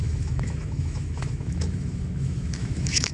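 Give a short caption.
Inside a car driving slowly: a steady low rumble of engine and road noise, with a faint engine note that rises and falls a little as the car speeds up and slows.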